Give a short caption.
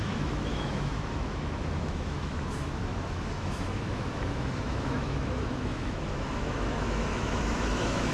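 Steady city street traffic rumble.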